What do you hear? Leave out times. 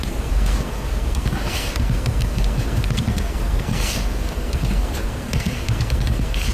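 Computer keyboard typing: irregular runs of key clicks as lines of code are entered.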